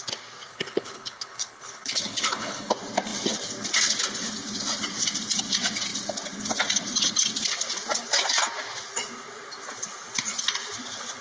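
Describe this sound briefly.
Red oak test blocks being handled and set down on a workbench.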